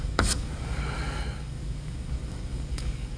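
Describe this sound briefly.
Chalk writing a word on a blackboard.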